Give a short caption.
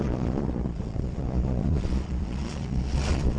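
Outboard motor of an RNLI Y-class inflatable running under way, with wind buffeting the microphone and water slapping and splashing at the hull.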